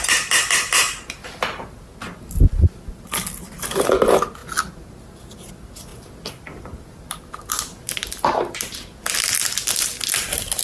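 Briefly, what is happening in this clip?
Small plastic containers handled and opened over a slime bowl: scattered clicks, lid twists and crinkling.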